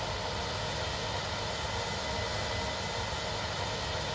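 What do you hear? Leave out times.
Case IH Axial-Flow combine running steadily as it harvests wheat: a constant machine hum of engine and threshing machinery with several steady tones that keep an even pitch.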